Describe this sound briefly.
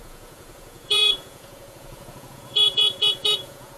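Motorcycle horn honking: one short honk.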